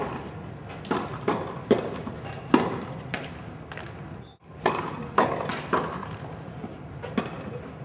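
Tennis balls being hit with rackets and bouncing on the court: a string of sharp pops at uneven spacing, roughly one to two a second, with a brief break about four and a half seconds in.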